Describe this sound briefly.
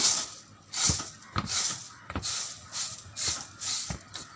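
Standing water being cleared from a roof surface.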